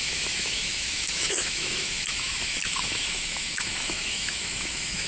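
A few faint, short clicks and smacks of someone chewing a fresh strawberry, over a steady high hiss.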